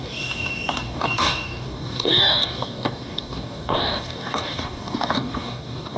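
Plastic clicks and handling rustles as a camera and its batteries are fiddled with, with one sharp click about one and a half seconds in. A high steady tone sounds for about a second and a half near the start.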